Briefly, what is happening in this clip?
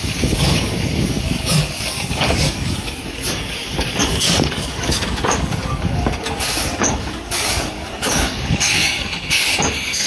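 C11 2-6-4T tank steam locomotive rotating on a turntable.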